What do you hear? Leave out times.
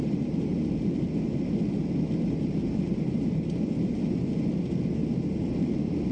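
Steady engine and airflow noise of a jet airliner in flight, heard from inside the passenger cabin.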